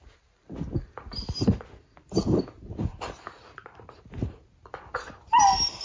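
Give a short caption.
Blue heeler puppy playing with a rubber toy on bedding: scattered soft thumps and rustles as it mouths and grabs the toy.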